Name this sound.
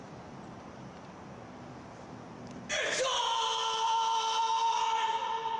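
singing voice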